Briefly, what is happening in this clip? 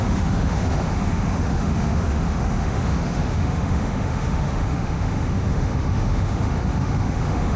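Cummins 855 Big Cam inline-six diesel of a 1983 Crown tandem-axle bus running under way, heard from the driver's seat together with road and tyre noise.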